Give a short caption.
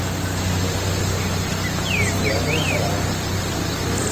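Outdoor garden ambience.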